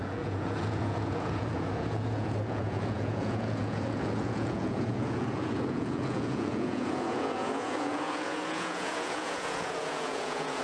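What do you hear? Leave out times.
A pack of UMP dirt modified race cars' V8 engines running around a dirt oval, the engine note of the field rising and falling as the cars accelerate and back off.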